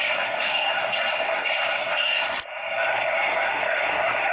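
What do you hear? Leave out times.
Model trains running on layout track.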